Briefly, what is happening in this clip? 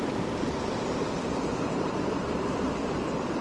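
Steady rush of river water running through fast, broken current.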